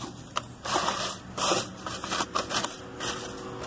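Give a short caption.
Embroidered cloth patches being sifted by hand in a cardboard box: rustling and scraping.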